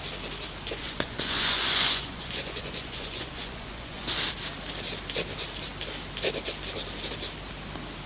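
Fountain pen nib scratching faintly across paper in short handwriting strokes, with a longer stroke about one and a half seconds in.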